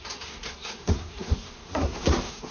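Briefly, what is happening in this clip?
Soft knocks and thuds of a child crawling on hands and knees across deck boards.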